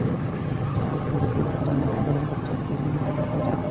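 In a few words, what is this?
chirping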